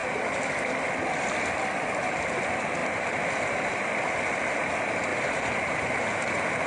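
Steady rush and slosh of knee-deep floodwater as people wade through it.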